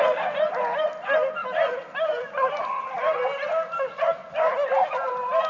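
A pack of beagles baying and yelping on a rabbit's trail. Many short, overlapping cries follow one another with no break, the sound of hounds running the scent.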